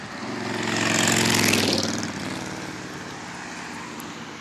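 A road vehicle passes close by, its engine and tyre noise swelling to a peak about one and a half seconds in, dropping in pitch as it goes past, then fading away.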